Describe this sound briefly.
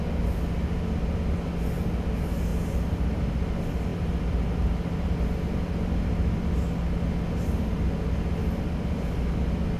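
Diesel railcar running steadily through a long tunnel, heard from inside the car: a continuous low rumble of engine and wheels on rail, with a steady hum and now and then a faint, brief high squeak.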